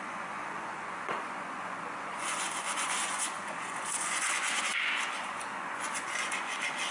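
Knife sawing through a toasted grilled cheese sandwich on a wooden cutting board: a run of short scraping strokes over about four seconds, loudest about four and a half seconds in. A single sharp tap comes just before, a little under one and a half seconds in.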